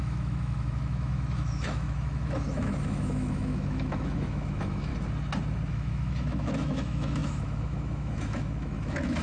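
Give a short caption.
The engine of a small tractor-backhoe runs steadily under load as it drags an old panel truck across gravel, with scattered clanks and knocks.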